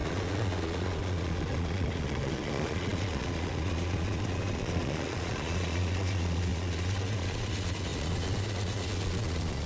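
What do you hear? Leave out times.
Norfolk Southern GE Dash 8 and Dash 9 diesel-electric locomotives hauling a train, a steady low engine drone over continuous rolling rail noise.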